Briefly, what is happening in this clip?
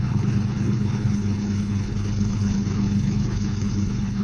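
Castlegarden XT190HD lawn tractor's engine running steadily with a low, even hum.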